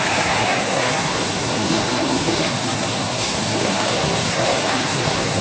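Steady hiss of meat sizzling on a round grill pan over a tabletop gas burner, with background voices murmuring and a brief knock right at the start.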